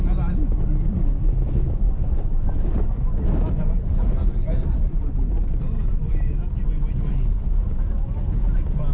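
Car engine and tyre rumble on a rough dirt road, heard from inside the vehicle, steady throughout. Voices come and go over the rumble.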